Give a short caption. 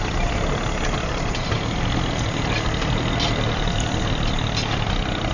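Small motor of a miniature DIY tractor's drilling rig running steadily while the drill bit bores into sand, with scattered faint clicks.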